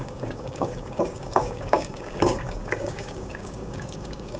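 Thick chilli sauce simmering in a wok: bubbles popping irregularly, several in the first three seconds and fewer after, over a faint steady hiss.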